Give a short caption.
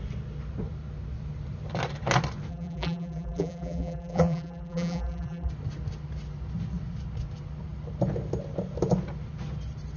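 Irregular small metallic taps and clicks of tweezers and a BGA reballing stencil being handled on the repair bench, over a steady low hum.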